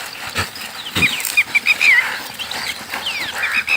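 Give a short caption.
A herd of goats and sheep grazing: scattered soft tearing of grass and hoof steps.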